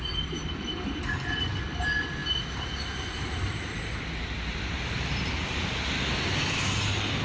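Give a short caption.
Tram approaching on street track: a steady rumble of wheels on rails that swells as it comes closer.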